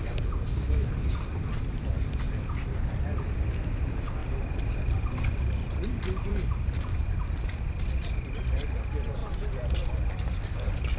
BiHu Park, Taipei City - Construction works of art
Construction works of art, Aircraft flying through, Walking to and from the sound of the crowd
Taipei City, Taiwan